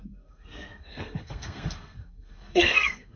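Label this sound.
human breathing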